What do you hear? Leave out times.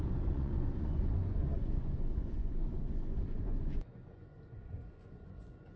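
Electric all-terrain vehicle on low-pressure tyres driving over frozen snow, with no combustion engine: only tyre, chassis and drivetrain noise with scattered knocks.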